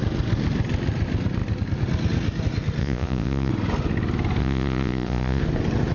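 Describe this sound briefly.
Motorcycle engine running close to the microphone at low, uneven revs, with throttle changes as the bike manoeuvres slowly on grass.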